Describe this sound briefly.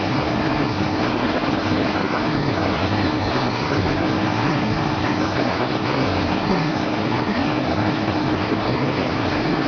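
Veneer roller dryer running: a steady, unchanging mechanical noise with a low hum underneath.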